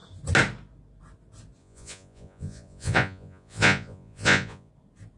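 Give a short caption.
Kitchen knife cutting the tough skin off a butternut squash on a plastic cutting board: about nine sharp cuts and knocks at uneven intervals, with quiet between.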